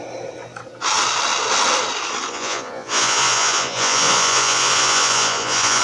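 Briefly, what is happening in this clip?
Small electric motor and gears of a Piko HO-scale BR 80 model steam locomotive running on the test track with a whirring buzz. It repeatedly cuts out and picks up again, typical of poor current pickup from a dirty rail.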